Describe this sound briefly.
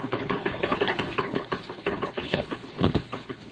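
Plastic takeout bag rustling and crinkling as a hand digs through it.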